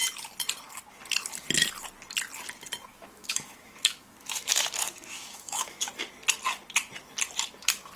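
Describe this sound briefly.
Close-up crunching and chewing of extra-crispy fried chicken, with many quick, irregular crackles as the battered crust is bitten and chewed.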